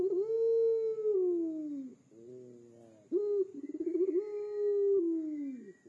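A domestic ringneck dove (puter) cooing loudly: two long drawn-out coos likened to crying. Each opens with a short rising note and a rapid quavering stretch, then holds a long note that slides down at the end.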